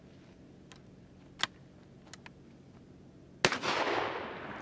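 A few light clicks from the gun's action, then a single shot from a Henry single-shot 12-gauge break-action shotgun about three and a half seconds in, its echo rolling away for over a second.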